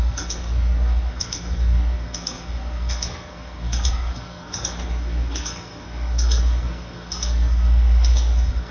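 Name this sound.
mouse click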